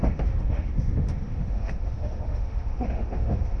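A man climbing into the rear seat of a Peugeot 108 five-door hatchback: a few short knocks and bumps against the door frame and seat, over a steady low rumble. A short laugh comes near the end.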